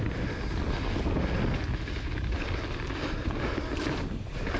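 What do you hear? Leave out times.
Wind rushing over the action-camera microphone and tyres rumbling on a wet dirt trail as a hardtail mountain bike descends at speed, with frequent knocks and rattles from the bike over roots and rocks.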